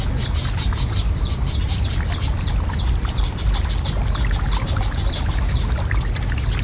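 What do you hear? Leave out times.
Birds chirping in repeated short series of high calls, over a low steady rumble.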